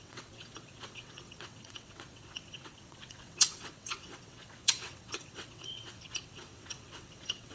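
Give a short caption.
A person chewing a mouthful of taco: soft, irregular mouth clicks.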